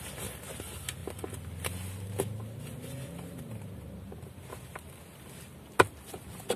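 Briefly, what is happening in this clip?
Plastic interior trim clicking and scraping as a pry tool works the gear-lever boot surround loose from the centre console.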